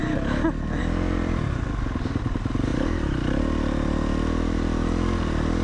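KTM 250 SX-F motocross bike's four-stroke single-cylinder engine running at fairly low, steady revs, with small rises and dips in pitch as the throttle is worked gently.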